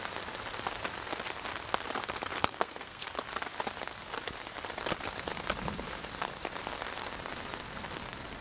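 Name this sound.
rain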